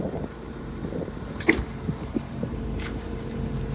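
The catamaran's engine running as a low steady hum, with a few sharp knocks, about two seconds and three seconds in, as a boat hook works against the rudder to free a caught lobster pot line.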